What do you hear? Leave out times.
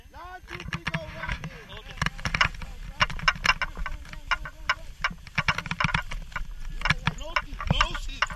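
Tandem paraglider takeoff: feet running and crunching in snow.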